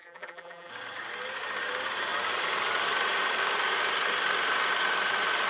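A steady machine-like whirring hum with rapid ticking, fading in after a click near the start.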